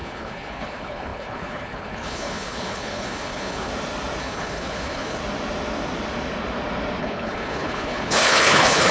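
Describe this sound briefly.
A passenger train running through the station: a steady rail rumble that slowly grows.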